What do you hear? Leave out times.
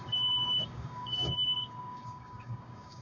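Metro train door-closing warning beeps.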